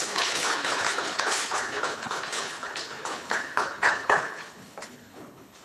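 Scattered hand-clapping from a congregation, thinning out and stopping about four and a half seconds in, with a few louder claps just before it ends.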